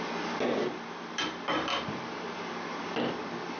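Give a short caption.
Four sharp clacks of hard antler pieces and a glue bottle knocking together while Gorilla Glue is applied to a broken elk antler tine, over a steady background hum.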